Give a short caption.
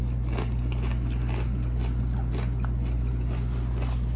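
Crisp fried corn tostada topped with shrimp ceviche being bitten and chewed close to the microphone.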